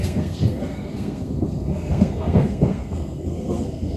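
Rumble of an NS Sprinter New Generation electric train running on the line, heard from inside the passenger cabin, with a few heavier knocks about two and a half seconds in.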